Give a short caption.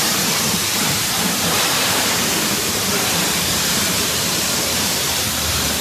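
High-pressure wand at a coin-operated self-service car wash spraying water onto a car's body and the wet floor, making a steady hiss that holds at one level throughout.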